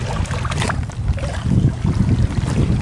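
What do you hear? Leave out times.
Wind buffeting the microphone outdoors, with the crunch and scrape of footsteps on wet stones and shingle.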